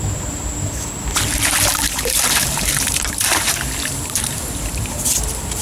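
Shallow water splashing and sloshing as a long-handled landing net is worked through it, a burst of irregular splashes from about a second in until about three and a half seconds in. A faint steady high-pitched whine sits underneath.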